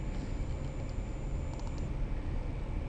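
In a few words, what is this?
computer mouse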